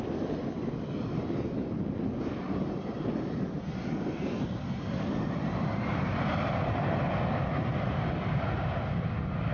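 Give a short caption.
Bombardier Global Express XRS business jet.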